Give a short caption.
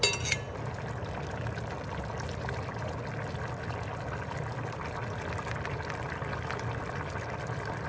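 A metal spoon clinks a few times against an enamelled cast-iron pot while stirring a simmering braise, over a steady low background noise.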